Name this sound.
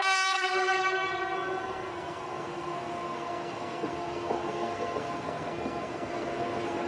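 diesel locomotive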